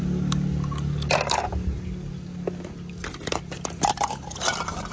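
Clear hard-plastic capsule balls being handled and knocked together: a string of sharp clicks, knocks and crackles, loudest about one and a half seconds in, with a single sharp click about four seconds in. A low hum sits under the first two seconds.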